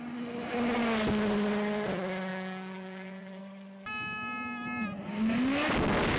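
Turbocharged 1.6-litre four-cylinder World Rally Car engines at full throttle on a gravel stage, in two passes cut together. The first car approaches and goes by with quick gear changes. The second holds a high engine note, drops briefly, then rises again and goes by close and loud with a rush of noise.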